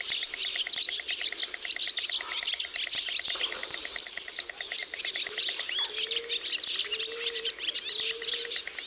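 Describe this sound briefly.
Dense chorus of many small birds chirping and twittering without a break.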